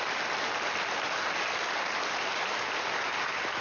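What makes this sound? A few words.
applause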